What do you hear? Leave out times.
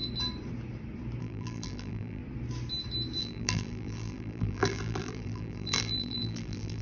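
Tape and plastic wrapping being peeled and pulled off a freshly heat-pressed sublimation tumbler: scattered crinkling, tearing and clicking.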